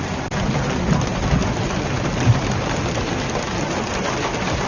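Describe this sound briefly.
Steady rain falling, an even hiss of drops.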